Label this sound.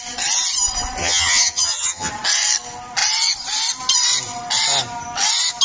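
parrot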